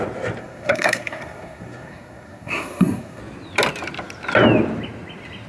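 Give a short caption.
A small socket ratchet clicking in quick runs as a 10 mm bolt on a brake master cylinder bracket is tightened.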